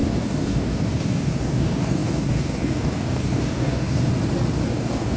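Steady low rumble of street noise.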